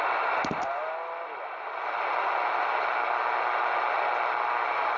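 CB radio receiving through its speaker: a loud, steady rush of static starts suddenly, with warbling, garbled whistles of distant stations' voices in it about a second in. There is a sharp click early on.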